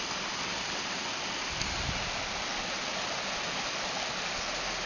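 Steady rushing of a stream running over rocks and boulders, with a couple of faint low thumps.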